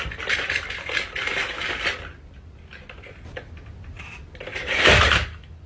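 Hard plastic rattling and clicking for about two seconds, then a single louder clatter about four and a half seconds in as a plastic toy dinosaur carrying a tray of wafers topples over onto the wooden floor.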